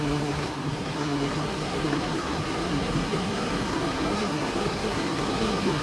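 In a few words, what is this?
APU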